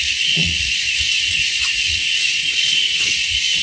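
Steady, high-pitched chirring of insects from the riverside vegetation, with a few soft low knocks from handling on the boat.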